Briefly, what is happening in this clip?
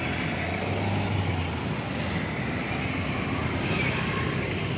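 Street traffic: motorcycles and scooters riding past on an open road, a steady wash of small-engine and tyre noise.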